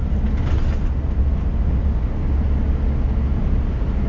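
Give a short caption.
Steady in-cab drone of a Scania S500 truck cruising on the highway.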